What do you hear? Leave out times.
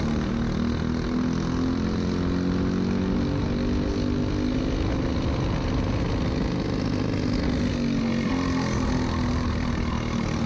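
Briggs & Stratton LO206 four-stroke single-cylinder kart engine running at racing speed close to the microphone.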